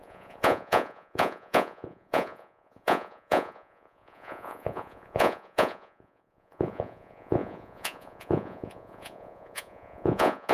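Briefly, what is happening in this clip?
Rapid pistol fire during a competition stage: dozens of sharp shots, many in quick pairs with short pauses between strings, each ringing out briefly.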